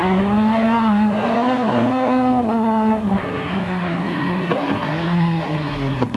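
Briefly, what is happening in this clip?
Rally car engines revving hard and dropping back again and again, the pitch rising and breaking at each gear change as the cars brake and accelerate through a tight chicane, with tyre squeal.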